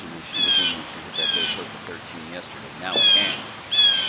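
A bird calling over and over, short slightly falling calls about once a second.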